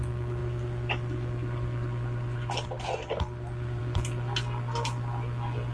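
Low steady electrical hum with a few faint scattered clicks and rattles as a CRT TV's printed circuit board is handled.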